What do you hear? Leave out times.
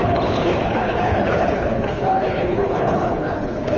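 Indoor volleyball match: sharp slaps of the ball being hit and landing on the hardwood floor, mixed with players shouting and calling out, all echoing in a large gym.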